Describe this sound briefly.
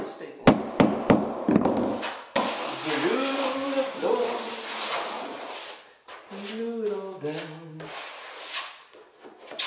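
Steel trowel scraping and spreading flooring adhesive over a plywood subfloor.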